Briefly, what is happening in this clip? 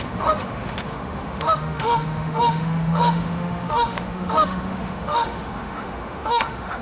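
Canada geese honking.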